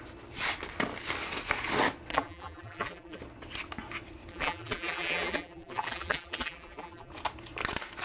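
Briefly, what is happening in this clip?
J-B Weld cardboard-and-plastic blister pack being torn open by hand.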